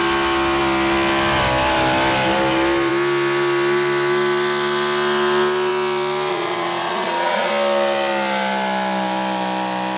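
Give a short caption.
A pro stock 4x4 pulling truck's engine, in a Ford F-series pickup, running hard under load as it drags a weight-transfer sled.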